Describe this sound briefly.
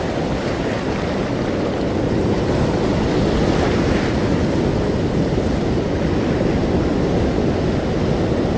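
Ocean surf washing over a rocky shore: a steady rushing wash with a few louder swells of hiss as waves break, and wind rumbling on the microphone.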